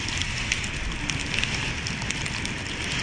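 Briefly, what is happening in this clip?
Snowboard sliding through fresh powder: a steady crackling hiss of snow under the board, with wind rumbling on the microphone.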